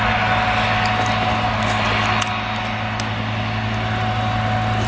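Claas Jaguar forage harvester working at full throttle while chopping whole-crop cereal for silage: a steady engine drone with a steady high whine over it.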